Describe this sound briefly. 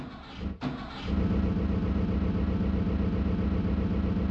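An engine sound for a toy car.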